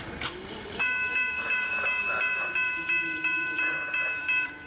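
Railroad grade-crossing warning bell ringing rapidly, about three strikes a second, then stopping near the end, over the rumble of the approaching Brightline passenger train.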